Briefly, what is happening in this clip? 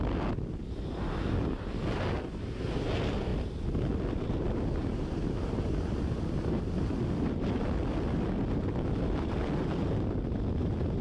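Freefall airstream blasting over a skydiver-worn camera's microphone: a loud, steady low rush of wind noise.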